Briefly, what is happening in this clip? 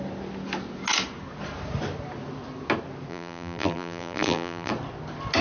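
Irregular clicks and knocks of a screwdriver and the plastic and metal control-panel parts of an LG washing machine being handled as the panel is taken off.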